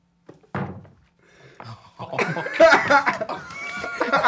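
A short cough-like snort, then stifled, rising laughter from several men, growing louder from about two seconds in.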